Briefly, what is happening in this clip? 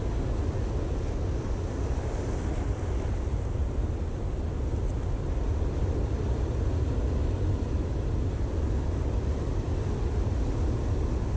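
Surf breaking and washing over rocks, heard as a steady wash of noise, with a heavy low rumble of wind on the microphone.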